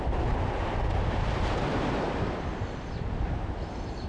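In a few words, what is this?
ocean waves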